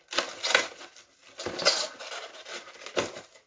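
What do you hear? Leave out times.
Cardboard advent-calendar box being pried open and handled: irregular scrapes, small rips and rustles of the card and packaging.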